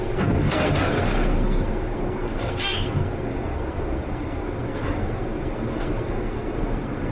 Mississippi Parking Garage Elevator, Lawrence, Kansas, USA - MS Parking Garage Elevator
Recording of trip on elevator in Mississippi Parking Garage